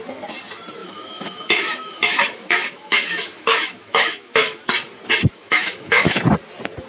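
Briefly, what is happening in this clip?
Metal spoon scraping and clinking against a metal pan as grated raw mango is mixed into cooled oil and spices, with no sizzle.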